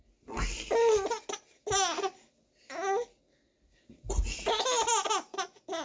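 Baby laughing in about five high-pitched bouts with short silent gaps between them, the longest about four seconds in.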